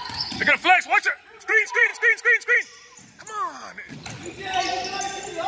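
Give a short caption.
Youth basketball game in an echoing gym: a ball bouncing on the hardwood court and sneakers squeaking in short sharp chirps, over the voices of players and spectators.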